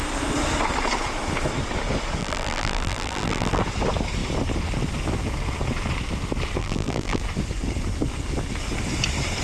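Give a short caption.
Wind buffeting the microphone of a helmet-mounted camera on a downhill mountain bike, with tyres rolling over a dirt trail and short rattles and knocks from the bike over bumps.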